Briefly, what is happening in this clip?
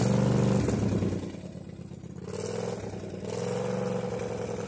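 John Deere 100 Series lawn tractor engine running.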